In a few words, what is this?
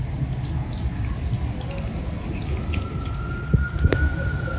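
siren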